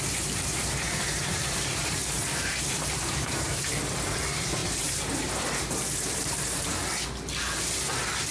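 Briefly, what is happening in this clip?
Water spraying steadily from a hand-held bath sprayer onto a dog's wet coat and splashing into the grooming tub.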